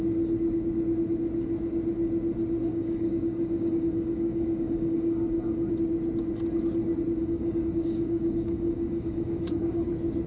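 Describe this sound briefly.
Steady cabin hum inside an Airbus A330-200 waiting on the ground with its engines at idle, carrying one strong unchanging drone tone, with a couple of faint clicks.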